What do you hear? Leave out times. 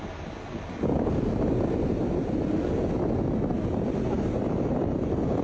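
Wind rushing over the microphone while riding a moving motorbike through traffic, a dense, steady noise.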